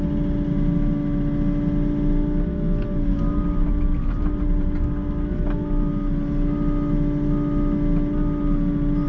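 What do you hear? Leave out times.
Volvo excavator's diesel engine running steadily with a constant hydraulic whine, heard from the operator's cab while the arm swings a concrete block.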